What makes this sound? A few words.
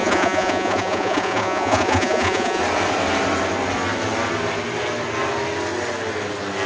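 engine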